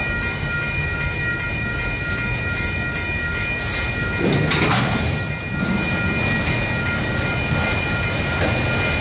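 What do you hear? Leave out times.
Freight train's autorack cars rolling past at speed: a steady rumble and clatter of wheels on rail.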